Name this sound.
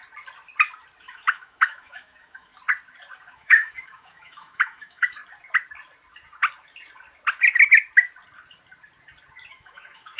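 bulbul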